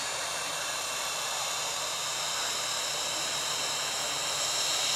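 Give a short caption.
Radio-controlled model airplane's motor and propeller whining in flight, the high pitch slowly rising and falling as the plane passes and circles.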